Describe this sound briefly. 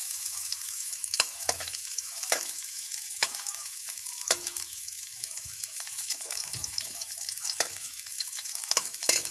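Chopped onion and garlic sautéing in a steel pan.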